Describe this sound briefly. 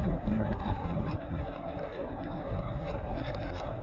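Wind buffeting the microphone of a camera on a moving bicycle, with low rumble from riding over asphalt. A faint steady hum runs underneath, rising slightly in pitch.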